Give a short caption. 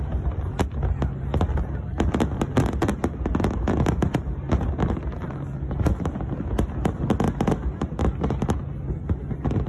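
Aerial fireworks shells bursting in a dense barrage, rapid irregular bangs and crackles over a continuous low rumble.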